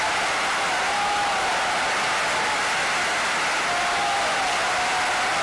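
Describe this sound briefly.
Audience ovation: loud, steady applause and cheering, with single voices calling out above it.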